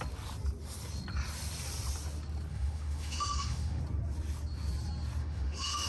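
An animal calling twice, each a short quavering cry, about two and a half seconds apart, over a steady low rumble.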